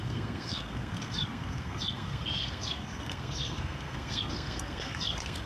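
A small bird calling repeatedly: a quick series of short, high chirps that each fall in pitch, over faint low background noise.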